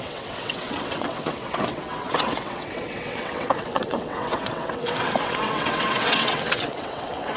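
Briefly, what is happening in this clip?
Traxxas TRX-4 1/10-scale RC rock crawler inching over rock: a low whine from its electric motor and geartrain, with the tyres crunching and scraping on stone and dry pine needles in scattered clicks.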